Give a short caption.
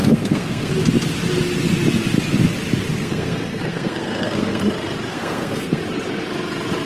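A double-decker bus heard from its open top deck as it moves along.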